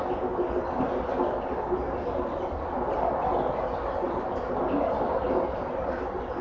Morasko, Polarna road - concrete trench
water flow recorded at an outlet of a big pipe. it's the first time i saw water coming out ot it. thought it was remains of an inactive grid. (sony d50)